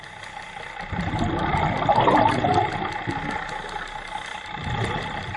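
Underwater, a diver's exhaled air bubbling and burbling up past the camera, swelling about half a second in and easing off near the end, over a steady hum.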